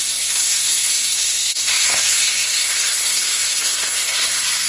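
Raw ground beef sizzling in hot oil in a frying pan, a steady hiss.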